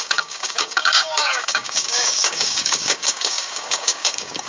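Rapid, irregular sharp clicks and taps, with faint voices underneath about a second in.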